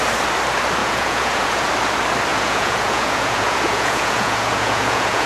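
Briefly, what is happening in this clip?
River current rushing steadily over a riffle, an even hiss of moving water.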